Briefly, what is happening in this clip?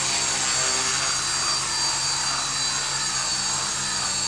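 Propellers and motors of a Vector 450 VTOL model aircraft running while it hovers: a steady buzz with high whistling tones.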